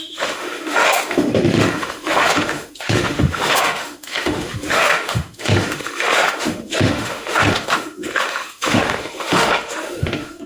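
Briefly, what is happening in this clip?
Hands churning thick cream in a steel bowl.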